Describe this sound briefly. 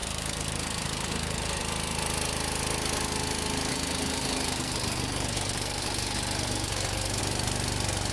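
1969 Sears Suburban Hydrotrac 12 garden tractor engine running steadily under load, driving its front snowthrower through wet, heavy snow, with a John Deere GT235 garden tractor and snowthrower running alongside.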